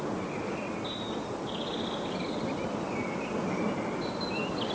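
Outdoor waterside ambience: a steady rush of wind, with faint, short bird calls at varied pitches scattered through it.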